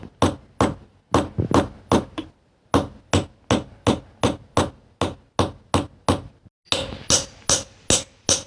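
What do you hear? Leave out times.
Small hammer tapping a chasing punch along a copper vessel to engrave a dotted-line pattern.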